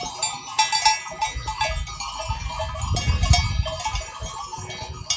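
Many bells worn by a large flock of sheep clanking and jingling irregularly as the animals move and graze.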